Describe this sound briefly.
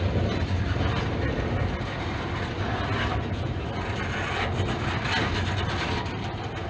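Freight train of boxcars rolling past at close range: a steady rumble and clatter of steel wheels on the rails.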